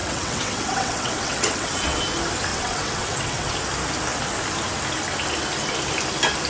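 Hot oil sizzling steadily with small scattered crackles as bedmi pooris deep-fry in a kadhai.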